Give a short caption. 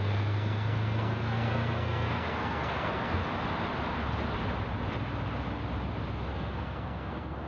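Scania R500 tanker truck's V8 diesel engine pulling past.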